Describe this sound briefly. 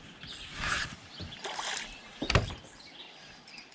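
Scattered knocks and rustling on a small fishing boat while a small fish is played in on the line.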